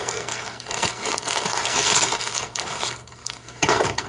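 Clear plastic packaging around the model kit's sprues crinkling and rustling as the contents are handled and taken out of the cardboard box, with small clicks throughout and a sharper tap near the end.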